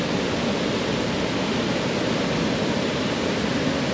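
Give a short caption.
Steady, loud rush of the Iguazu Falls, a wide row of cascades pouring into the river below.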